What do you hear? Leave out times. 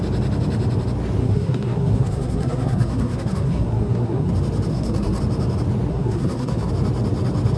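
Colored pencil scratching faintly on sketchbook paper in short strokes that come and go.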